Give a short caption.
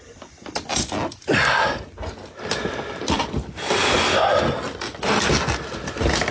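Plastic toy packaging being cut and pried open with a small cutter: irregular sharp clicks and taps of plastic, with several longer stretches of scraping and crackling as the plastic is sliced and pulled back.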